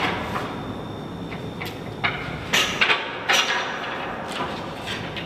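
Large painted cut-out panels being handled and set against a wall: a series of irregular knocks and scrapes, loudest in a cluster about two to three seconds in, over steady background room noise with a faint steady tone.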